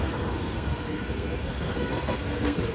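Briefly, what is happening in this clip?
Freight train cars rolling steadily through a grade crossing: a continuous rumble and clatter of steel wheels on the rails, with a steady whine above it.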